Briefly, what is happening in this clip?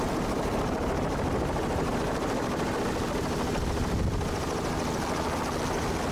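Helicopter in flight, heard from inside its open, doors-off cabin: a steady, loud drone of rotor and engine with rushing air.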